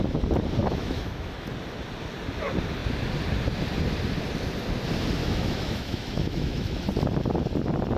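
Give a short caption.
Strong wind buffeting the microphone, a loud, continuous low rumble, with surf breaking behind it.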